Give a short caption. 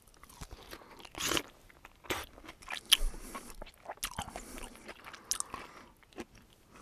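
A person eating close to the microphone: irregular crunching bites and wet chewing, with slurps. There are a couple of low bumps.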